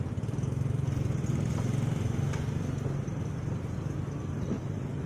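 A steady low motor rumble, stronger in the first half, with a few faint clicks.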